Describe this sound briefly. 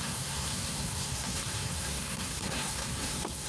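Wooden sticks knocking and tapping against each other and a wooden saw frame.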